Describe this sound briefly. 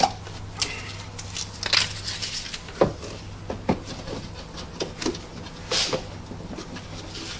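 Scattered clicks, taps and light rattles of parts and hand tools being worked in an engine bay, over a faint steady low hum.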